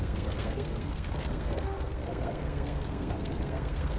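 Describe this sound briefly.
A loud, steady low rumble around a large blazing fire, with people's voices calling in the background.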